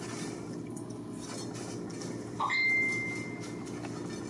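A single clink against a ceramic plate about two and a half seconds in, ringing with one clear tone for about a second as it fades, over a faint steady hum.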